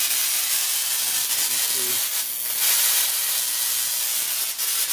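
Spark gap of a Lakhovsky multiple wave oscillator firing continuously after being turned up to full power: a steady high hiss and sizzle that swells a little midway, with a faint low hum underneath.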